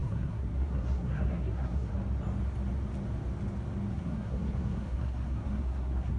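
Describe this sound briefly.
Inside a Volvo city bus while it drives: the steady low drone of the engine and drivetrain, with tyre and road noise and a few light interior rattles.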